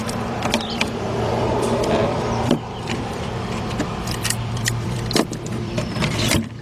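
A steady low hum with about five sharp clicks and knocks, the loudest about two and a half seconds in, as small objects are handled.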